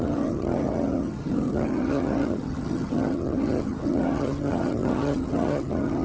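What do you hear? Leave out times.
Dirt bike engine running hard on a dirt road, its pitch rising and falling as the throttle opens and closes through the gears, with wind rushing over the helmet-mounted microphone.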